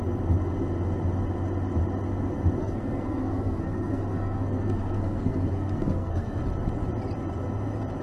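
Cabin noise inside a Boeing 737-800 taxiing, its CFM56 engines running at low power: a steady low hum with faint steady whining tones above it. A couple of light thumps come about a second and two and a half seconds in.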